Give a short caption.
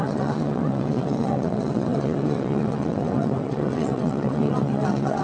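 Passenger ferry's engine running steadily, a constant low drone with a hum, under indistinct voices of people on board.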